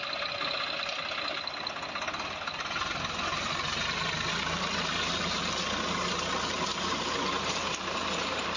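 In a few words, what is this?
tractor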